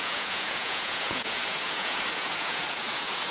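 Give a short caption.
Steady rushing of river water, an even hiss with a few faint clicks scattered through it.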